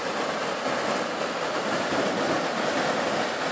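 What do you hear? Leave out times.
Torrential downpour.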